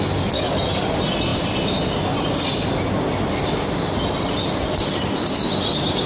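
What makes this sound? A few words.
birds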